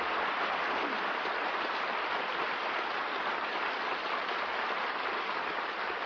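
Audience applauding: dense, steady clapping that eases slightly near the end, heard on an old radio broadcast recording with the highs cut off.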